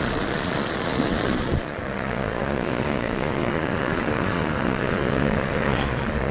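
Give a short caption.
River whitewater rapids rushing and splashing around a kayak, heard close to the water.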